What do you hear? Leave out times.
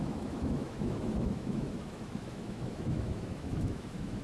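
Steady rain with two rolls of thunder.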